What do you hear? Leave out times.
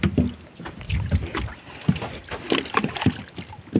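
Irregular splashes and knocks on the water around a small boat, with a few heavier low thuds.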